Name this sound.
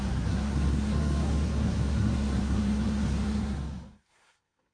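ATV engine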